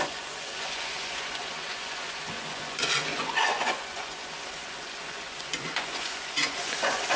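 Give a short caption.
Meat and potatoes frying in a cast iron skillet on a wood stove, with a spoon scraping and stirring in the pan at intervals.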